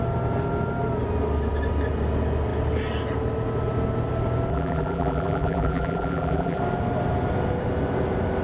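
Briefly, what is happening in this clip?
Cabin sound of a 2011 New Flyer D60LFR articulated bus's Cummins ISL9 diesel and Allison B500R transmission under way.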